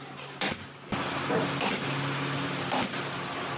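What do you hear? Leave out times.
Pneumatic nail gun firing into pine boards.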